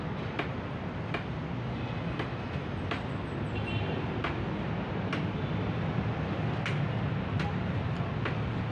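Footsteps of a person walking on pavement, a sharp tap roughly once a second, over a steady low hum of city traffic.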